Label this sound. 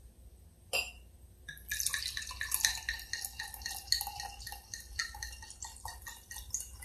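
pouring liquid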